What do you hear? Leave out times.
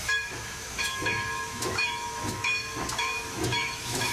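East Broad Top No. 15 Mikado steam locomotive's bell ringing in uneven, stuttering strokes, which is its automatic bell ringer not working right.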